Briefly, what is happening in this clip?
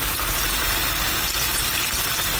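Milk pouring from a carton into a pan of simmering cream sauce: a faint, steady pour over the pan's low bubbling, with a few small clicks.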